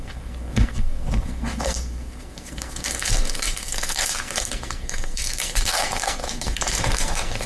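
Trading-card pack wrapper crinkling and tearing as a pack is opened and handled: a run of sharp crackles that gets busier about three seconds in.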